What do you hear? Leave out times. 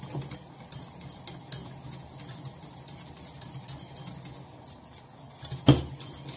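Metal wire whisk stirring a thin sauce in a stainless steel saucepan, scraping and clinking continuously against the pot.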